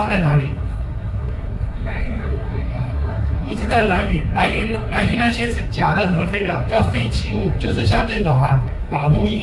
Freedom Square, Taiwan - Antinuclear Civic Forum
Antinuclear Civic Forum, Sony PCM D50 + Soundman OKM II
台北市 (Taipei City), 中華民國